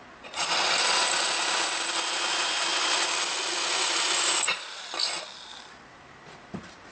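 Cordless drill running for about four seconds with a tile bit grinding against ceramic tile, with high squeaks over the grinding; it stops sharply, followed by a few light knocks.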